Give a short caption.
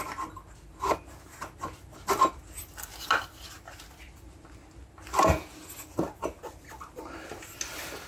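Cylinder head being worked down over its studs onto the cylinder: scattered knocks and clunks.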